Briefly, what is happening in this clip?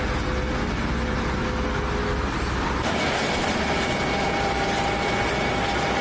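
Engines of road-paving machinery running steadily.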